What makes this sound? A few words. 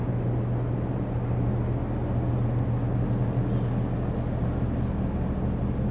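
ship engine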